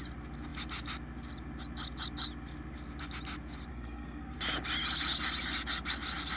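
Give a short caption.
Nestling songbirds in a nest box begging, a dense, rapid high-pitched chirping chorus.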